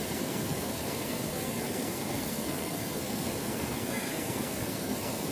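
Curtain waterfall pouring down a cliff face in many streams onto rocks below, a steady, even rush of falling water.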